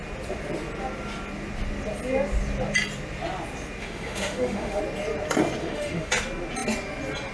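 Serving utensils clinking against steel buffet trays and plates, a handful of sharp clinks spread through the seconds, the loudest a little past halfway, over a murmur of voices.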